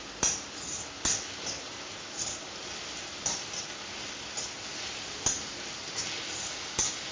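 Metal spoon scraping and knocking against a black kadai as onion and capsicum are stirred, with irregular clinks about once a second over the steady sizzle of the vegetables frying in oil.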